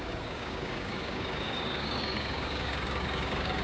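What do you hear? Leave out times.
City street traffic: a steady low hum of passing vehicles.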